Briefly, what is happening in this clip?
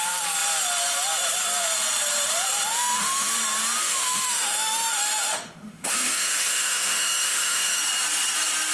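Die grinder cutting into the exhaust port of a small-block Chevy cylinder head, depth-cutting and rough-shaping the port roof and sides. It runs with a steady hiss and a whine whose pitch wavers as the load on the cutter changes.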